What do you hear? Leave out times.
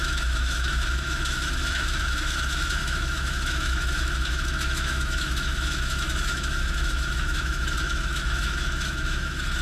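Valtra A95 tractor's diesel engine running under load with the PTO-driven Woods BB84X rotary cutter spinning, a steady whine over a low rumble.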